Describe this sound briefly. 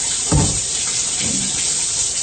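Water running from a garden hose in a steady hiss, with a few knocks, while a cutting board is washed down after filleting fish.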